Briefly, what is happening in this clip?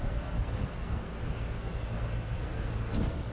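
A 2011 Mercedes-Benz E300's 3.0-litre V6 petrol engine idling steadily.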